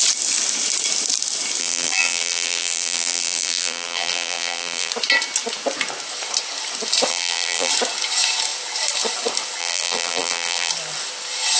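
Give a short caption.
Caul fat sizzling as it renders in a cast-iron pan, with a knife working it in the pan.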